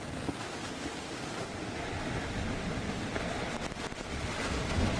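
Mount Yasur volcano erupting: a continuous rushing roar of ash and gas blasting from the vent, mixed with wind on the microphone, growing slightly louder toward the end.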